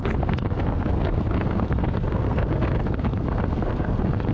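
Wind buffeting the microphone held outside a speeding EMU local train, over the train's running rumble with quick, uneven clatter from the wheels on the track.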